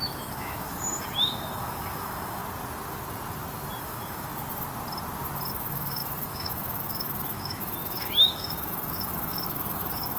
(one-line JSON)
{"title": "Markey Township, MI, USA - Houghton Lake Field Crickets", "date": "2014-07-18 17:05:00", "description": "Hot summer afternoon beside on a country road near Houghton Lake, Michigan. A few variety of what I call field crickets arise from the surrounding fields, joining a couple of singing birds further into the woods. A tiny bit of road noise from about 3/4 of a mile away, otherwise calm day and little interference. Just one take from a Tascam Dr-07, only edits are fade in/out and gain increase.", "latitude": "44.40", "longitude": "-84.72", "altitude": "350", "timezone": "America/Detroit"}